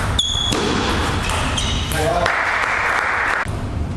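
Table tennis ball being played in a short rally: sharp, ringing ball clicks off bat and table, one about half a second in and a couple more around the two-second mark, over a loud, steady hall background noise.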